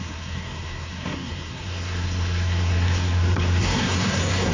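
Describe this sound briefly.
Ford Transit-based motorhome's engine idling.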